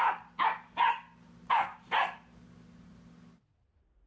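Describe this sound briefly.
Black Mouth Cur puppy barking at a cat.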